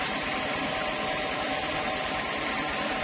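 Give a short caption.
Large band sawmill running steadily, its blade sawing through a log, with a constant whine over a steady rush of noise.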